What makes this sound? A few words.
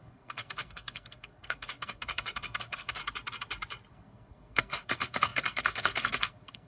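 keyboard spacebar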